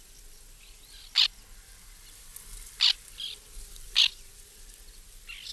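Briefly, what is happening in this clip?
White-winged terns calling at the nest: short, sharp single calls, about a dozen spread unevenly, with fainter brief calls of other birds in between.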